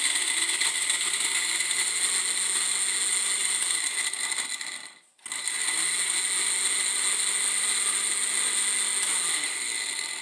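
Electric 3-in-1 blender with its small grinding jar, run in three bursts of a few seconds each to grind chopped carrots. The motor's hum falls in pitch as it winds down after each burst.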